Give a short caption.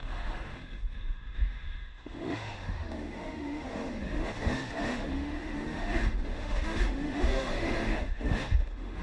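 Enduro dirt bike's engine revving up and down over and over as it is ridden hard, with the bike rattling.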